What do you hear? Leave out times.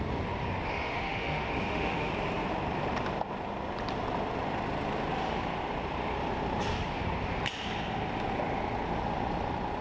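Racing kart's motor running continuously, heard from on board, its pitch slowly rising and falling as the kart accelerates and brakes through the corners. A few brief knocks cut through.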